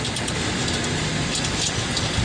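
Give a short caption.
Scattered small metallic clicks and clinks of hands working at the flywheel's centre bearing, over a steady low hum.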